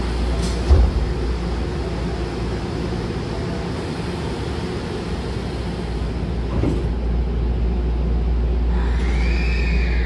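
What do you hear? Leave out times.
A standing commuter train hums steadily in an underground station as its sliding passenger doors close.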